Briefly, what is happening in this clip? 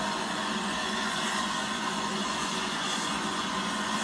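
Flying Scotsman, an LNER A3 Pacific steam locomotive, standing with steam escaping in a steady, loud hiss that does not change.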